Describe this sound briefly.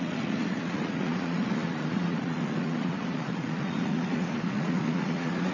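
Steady road traffic noise from trucks, a car and motorbikes with their engines running at a level crossing.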